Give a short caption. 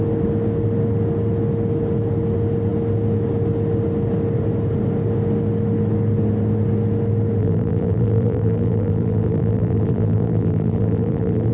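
Turboprop engine and propeller running steadily in cruise, heard inside the passenger cabin: a constant low hum made of several steady tones over a rushing of air.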